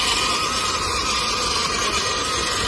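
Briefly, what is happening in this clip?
Battery-powered ride-on toy car's electric motor running with a steady whine.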